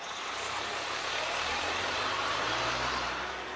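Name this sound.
vehicle engine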